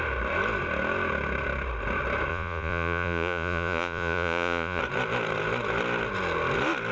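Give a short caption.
2017 Honda CRF450R's single-cylinder four-stroke engine being ridden hard on a dirt track, its revs rising and falling again and again through the gears.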